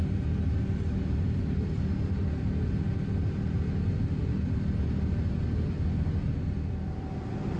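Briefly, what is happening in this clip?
Cabin noise inside a Boeing 787-9 climbing after takeoff: a steady low rumble of engines and airflow.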